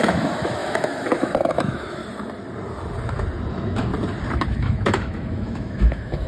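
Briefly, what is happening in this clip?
Skateboard wheels rolling over concrete, with several sharp clacks of the board popping and landing tricks.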